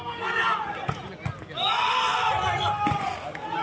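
Crowd of spectators shouting and cheering during a volleyball rally, loudest and longest about halfway through. A few sharp thuds of the ball being struck come through under the voices.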